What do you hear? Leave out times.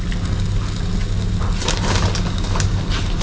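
Plastic bag crinkling and rustling in the hands as grated cheddar is shaken out of it, with scattered crackles, over a steady low hum.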